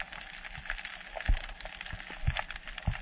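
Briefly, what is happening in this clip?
Underwater reef sound heard through a camera housing: a faint, continuous crackle of tiny clicks.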